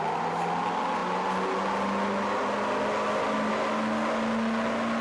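2013 Ford 6.7L Power Stroke V8 turbodiesel on its stock turbocharger, pulling under full load on a chassis dyno. Its pitch rises steadily as the revs climb.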